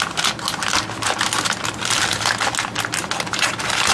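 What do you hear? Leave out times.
Scissors snipping through a plastic shipping mailer: a run of small clicks and crinkles of the plastic.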